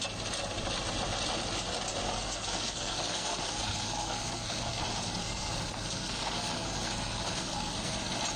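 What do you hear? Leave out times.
Deutz-Fahr Agrolux 80's four-cylinder diesel engine running steadily under PTO load, driving a Maschio Terminator shredder as its rotor chops dry crop stalks and branches.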